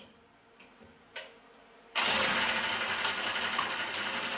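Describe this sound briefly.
A few light clicks.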